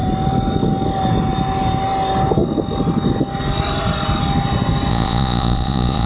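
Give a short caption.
Fliteboard Ultra eFoil's electric motor and propeller running at speed, a steady whine that wavers slightly in pitch, over a constant rushing noise of wind and water.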